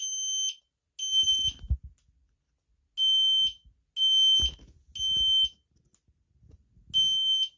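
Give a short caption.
System Sensor fire alarm horn-strobes sounding the temporal-three evacuation pattern.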